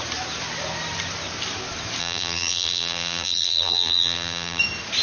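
Small songbird calling: a few rising whistled notes about two and a half seconds in, then a louder run of quick looping chirps about a second later.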